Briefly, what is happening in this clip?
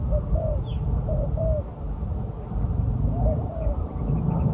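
Spotted doves cooing: short low hoots in small groups of two or three, with small birds chirping faintly over a constant low rumble.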